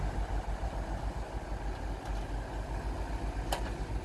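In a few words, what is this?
truck horn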